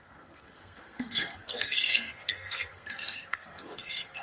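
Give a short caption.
Metal forks clinking and scraping on plates as noodles are twirled and lifted, mixed with short bursts of slurping and chewing as mouthfuls of spicy instant noodles are eaten, in an irregular run of clicks and quick hisses.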